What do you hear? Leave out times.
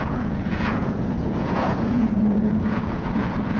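Wind and road noise from a phone riding on a moving bicycle.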